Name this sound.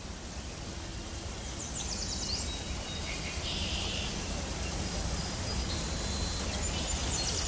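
stream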